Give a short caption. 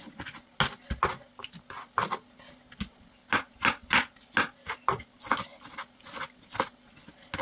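Kitchen knife dicing a tomato on a wooden cutting board.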